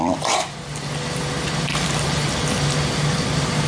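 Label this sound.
dog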